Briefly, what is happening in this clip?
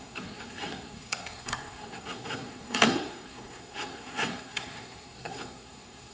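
Bench chisel paring walnut to clean up a routed hinge mortise in a door's edge: irregular scrapes of steel on wood with several sharper knocks.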